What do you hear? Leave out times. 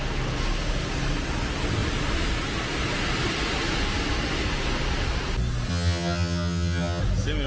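Street traffic on a narrow town street: cars passing with a steady low rumble, under the chatter of passers-by.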